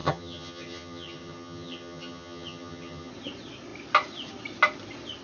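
A bird chirping faintly and repeatedly in short falling notes, about two a second. Two sharp clicks come about four and five seconds in.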